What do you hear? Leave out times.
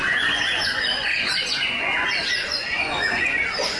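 Several caged white-rumped shamas (murai batu) singing at once in a dense, continuous chorus of rapid varied whistles, chirps and harsh notes, with a murmur of people's voices underneath.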